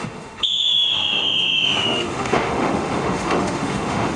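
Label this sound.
wind noise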